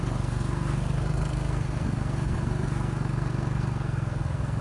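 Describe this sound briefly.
Small motorcycle engine of a sidecar taxi running steadily while under way.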